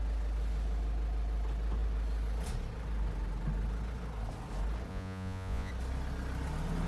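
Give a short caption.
Old Mitsubishi Canter's diesel engine idling steadily, heard from inside the cab, running normally with no engine faults.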